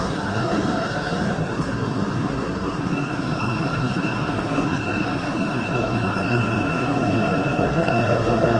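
Daegu Metro Line 2 subway train pulling out of an underground station and picking up speed into the tunnel, heard from inside the car: a steady running rumble with electric motor whine in several steady tones, and a faint rising whine near the end as the train speeds up.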